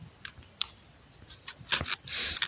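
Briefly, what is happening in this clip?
Hands handling a rooted pineapple crown close to the microphone.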